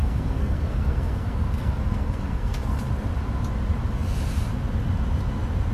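Steady low rumble of an E5 series Shinkansen running, heard from inside the passenger cabin, with a faint click about two and a half seconds in and a brief soft hiss a little later.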